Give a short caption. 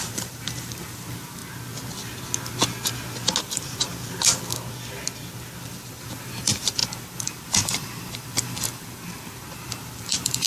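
Plastic juice bottle being handled and its label peeled off: scattered sharp clicks and crinkles of plastic.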